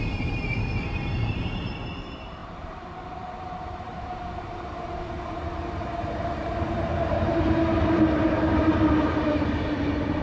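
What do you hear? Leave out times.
A train running through the station.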